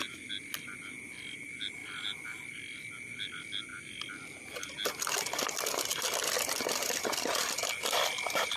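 Frogs calling over a steady high insect drone. About five seconds in, a plastic bottle is handled right by the microphone, giving loud, dense crackling and crinkling that drowns the chorus until near the end.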